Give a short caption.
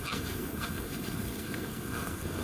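Plywood pieces scraping and clicking as they are slotted together by hand.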